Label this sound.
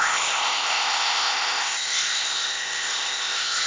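circular saw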